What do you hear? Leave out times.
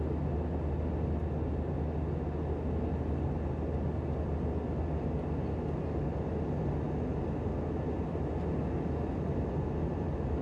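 Boeing 717-200 airliner in flight, heard from inside the cabin: a steady, loud low rumble of its rear-mounted Rolls-Royce BR715 turbofans and the airflow, unchanging throughout.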